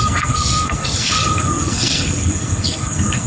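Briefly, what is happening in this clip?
Outdoor ambience of small birds chirping irregularly over a steady high-pitched hiss, with occasional sharp light clicks of a spoon against a plastic bowl.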